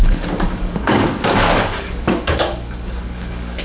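Hotel room door being handled: a heavy thump just after the start, a stretch of rustling noise around a second in, and a few sharp clicks.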